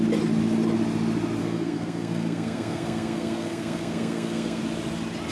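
Motor vehicle engine running steadily with a low hum, swelling about half a second in and then slowly fading. A couple of sharp clicks sound over it.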